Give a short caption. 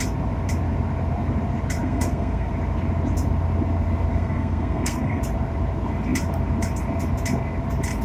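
Inside a coach of a Hitachi Class 802 bi-mode train running at speed: a steady low rumble with a steady whine from the running gear and engines. Over it come frequent sharp, irregular clicks, which the uploader puts down to loud rattles from the new coach's fittings.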